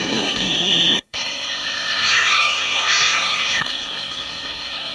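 An albatross giving one drawn-out call about two seconds in, falling slightly in pitch and then holding level for under two seconds before it stops abruptly. Just before it, the recording cuts out briefly.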